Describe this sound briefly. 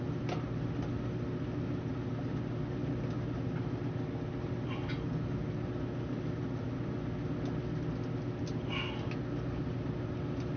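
A steady low hum with several fixed tones, unchanging throughout. Over it, a few faint clicks of pliers and a screwdriver against the metal terminals of a well pump pressure switch as wires are fitted.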